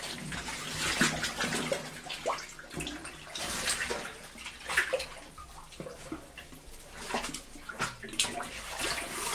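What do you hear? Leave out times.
Muddy water in a flooded cave passage sloshing and splashing irregularly, stirred by a caver diving under it.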